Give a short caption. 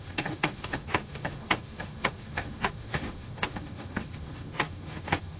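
Screwdriver turning out the screws that clamp the window glass to the regulator bracket, with runs of quick metallic clicks coming and going throughout.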